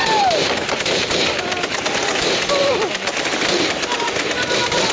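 Rapid automatic gunfire: a dense, continuous crackle of many shots a second.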